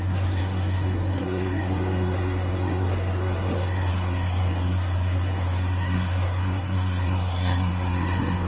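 Engine of a stand-on compact track loader running steadily at a constant speed while it spreads gravel, with a few faint knocks.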